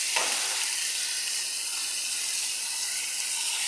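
Pork leg steaks sizzling steadily as they fry in oil in a nonstick frying pan.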